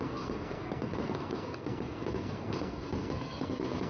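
Aerial fireworks shells bursting overhead in a rapid, irregular string of sharp bangs, about four or five a second, over a continuous crackle.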